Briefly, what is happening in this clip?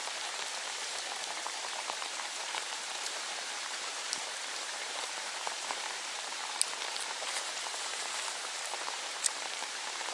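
Steady rain falling, an even hiss of drops with scattered sharper drop ticks now and then.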